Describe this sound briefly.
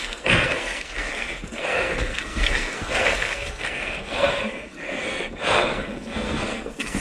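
Mountain bike rolling down rough singletrack, with tyre and frame rattle and wind rumble on the helmet microphone.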